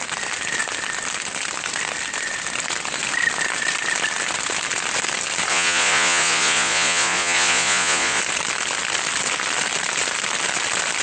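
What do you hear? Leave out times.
Graupel falling on pond water and dry reeds.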